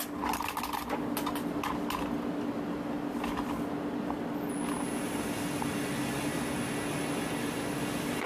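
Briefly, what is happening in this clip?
Scattered light metallic clicks and clinks from rifle and cartridge handling on a range bench.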